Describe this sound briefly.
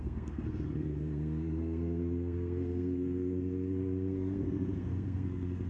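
Kawasaki ZX-9R inline-four motorcycle engine running at low road speed, heard from the rider's seat.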